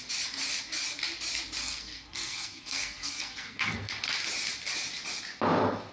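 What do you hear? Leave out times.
Aerosol spray-paint can hissing in many short bursts.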